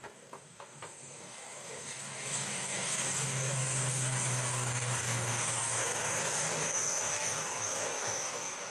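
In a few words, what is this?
turboprop aircraft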